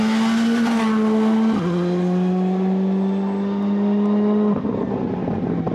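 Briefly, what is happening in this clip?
Rally car engines at high revs under full throttle: one car holds a steady high engine note with brief dips as it lifts and shifts.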